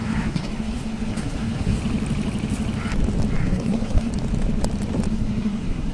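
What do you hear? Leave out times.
A steady low mechanical hum, like an idling engine, runs throughout, with scattered small crackles and clicks from the open wood fire burning under the iron pan.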